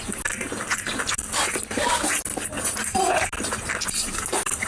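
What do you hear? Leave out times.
A person chewing a mouthful of fish curry and rice eaten by hand, in a string of short, wet mouth clicks and smacks.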